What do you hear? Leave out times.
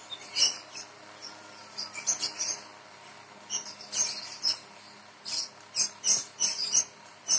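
Close-up chewing of crisp fresh fruit slices: a run of irregular, sharp crunches and wet mouth clicks.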